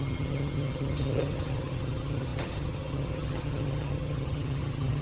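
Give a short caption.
Kawasaki Nippon Sharyo C751B metro train heard from inside a carriage as it brakes to a stop at a platform.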